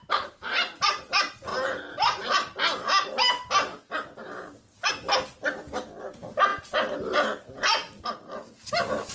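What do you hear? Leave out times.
Basset hound puppies barking during play.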